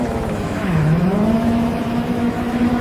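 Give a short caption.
Tyres squealing on tarmac for a long stretch.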